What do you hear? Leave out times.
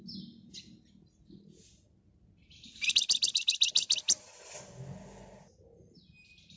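Flamboyan songbird singing.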